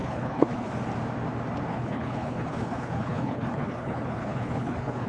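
Steady low hum and hiss of background noise, with one short sharp click a little under half a second in.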